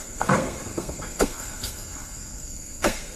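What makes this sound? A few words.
knocks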